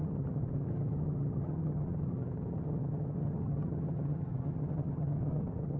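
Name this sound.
truck engine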